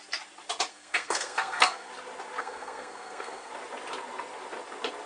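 O gauge model railway: several sharp clicks and clatters of wagons and couplings being handled on the track, then a model locomotive's electric motor running with a faint steady hum as the wagons start rolling.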